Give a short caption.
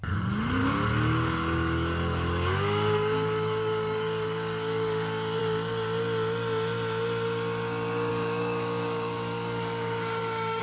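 Modified pulling trucks' engines running at full throttle under load as they drag a weight-transfer sled down a dirt track, with several runs cut together.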